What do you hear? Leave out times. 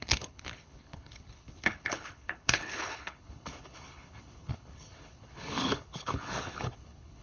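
Pages of a paper quick start booklet being handled and flipped: a string of sharp paper clicks and snaps.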